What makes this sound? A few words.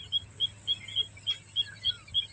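bird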